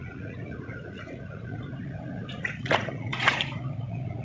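Water splashing twice in quick succession, about three seconds in, as a mesh keep net holding caught fish is dipped into shallow stream water, over a steady background of flowing water.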